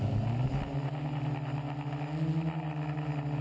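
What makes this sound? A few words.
quadcopter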